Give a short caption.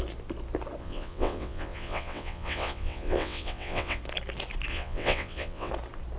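Crunchy chewing of miyeokgwi, the firm, bumpy sporophyll of sea mustard seaweed.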